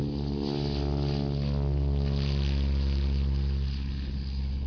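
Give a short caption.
Piston aircraft engine running close by.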